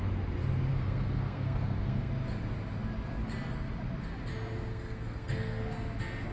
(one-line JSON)
{"title": "Taipei - anti–nuclear", "date": "2013-08-09 19:32:00", "description": "anti–nuclear power, in front of the Plaza, Broadcast sound and traffic noise, Sony PCM D50 + Soundman OKM II", "latitude": "25.04", "longitude": "121.52", "altitude": "8", "timezone": "Asia/Taipei"}